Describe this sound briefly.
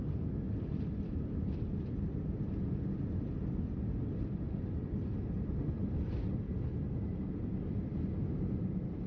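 Jet airliner takeoff heard from inside the cabin: a steady, loud engine and runway rumble with a faint steady whine over it as the plane rolls and climbs out.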